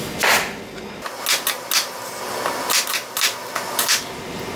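Chef's knife cutting a yellow onion into wedges on a plastic cutting board: about nine sharp knocks of the blade striking the board, the loudest about half a second in, the rest in irregular clusters.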